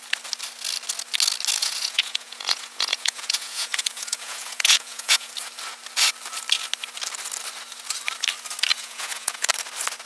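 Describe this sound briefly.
Moulding sand being packed by hand into a wooden foundry flask and struck off flat, making scattered soft scrapes and rustles.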